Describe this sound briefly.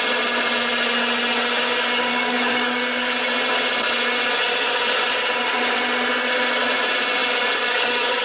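Warn 2000 Series electric winch running steadily, its motor and gear drive whining as it reels in cable to pull a golf cart toward the truck.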